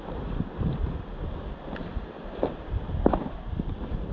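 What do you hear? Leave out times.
Wind buffeting the microphone in uneven gusts, with a few short knocks along the way.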